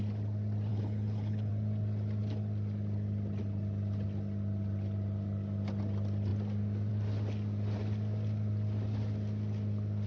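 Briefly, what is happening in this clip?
Small 15 hp outboard motor driving a boat.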